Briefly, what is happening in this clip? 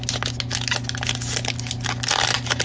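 Baseball card pack wrapper being torn open by gloved hands, crinkling and tearing.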